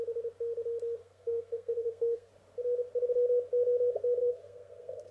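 Morse code (CW) signals received on an Elecraft K1 transceiver: a single mid-pitched beep keyed on and off in dots and dashes, breaking off briefly a little before halfway and fainter near the end.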